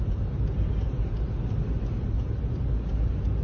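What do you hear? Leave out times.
Steady low rumble of a car driving, heard from inside the cabin: engine and tyre noise on a snow-covered road.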